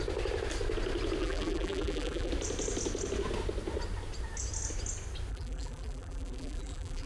Luttons, UK - pheasants leaving roost ...
pheasants leaving roost ... dpa 4060s in parabolic to MixPre3 ... bird calls ... crow ... robin ... wren ... blackbird ... treecreeper ... red-legged partridge ... redwing ...